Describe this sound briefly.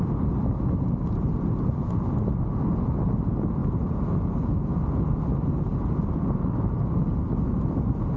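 Steady wind rush on the microphone of a camera riding on a moving bicycle, mixed with the rumble of its tyres rolling over cracked asphalt.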